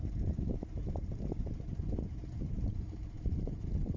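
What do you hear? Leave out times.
Boat engine idling as a steady low rumble, with wind buffeting the microphone in uneven gusts.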